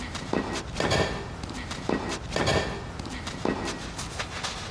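A series of sharp knocks, unevenly spaced about a second apart, over a faint steady hiss.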